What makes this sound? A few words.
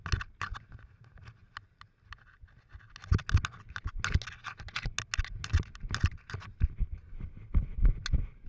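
crawling in dirt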